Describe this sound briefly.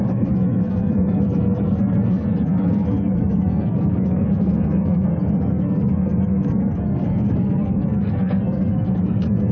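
Small propeller plane's piston engine running steadily, heard from inside the cabin as the aircraft rolls along a dirt airstrip.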